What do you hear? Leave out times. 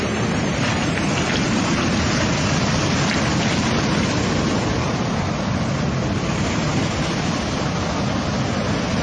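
Steady rushing of surf and wind at the shore, with wind buffeting the microphone.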